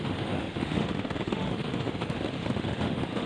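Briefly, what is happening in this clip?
BMW F650GS motorcycle riding at a steady cruising speed. Wind rushing over the bike-mounted microphone is loudest, with the engine and tyre noise underneath.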